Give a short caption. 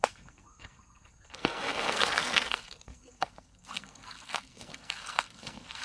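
Charcoal fire in a metal brazier flaring up: a few sharp pops.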